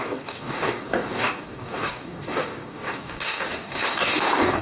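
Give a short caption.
Crisp fuchka (pani puri) shells cracking and crunching as they are broken open with fingers and bitten: bursts of sharp crackles.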